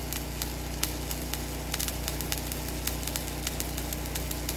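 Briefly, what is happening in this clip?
Arc welding on a steel tank: a continuous electric crackle and sizzle over a steady engine drone.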